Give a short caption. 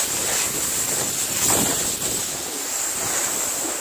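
Skis sliding and hissing over packed snow, with wind rushing over the microphone and a couple of sharper scrapes.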